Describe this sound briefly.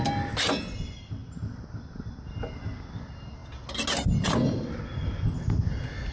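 Doors and latches of a steel horse trailer being handled as they are opened: scattered knocks and clanks.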